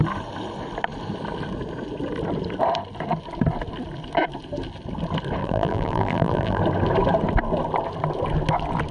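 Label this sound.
scuba bubbles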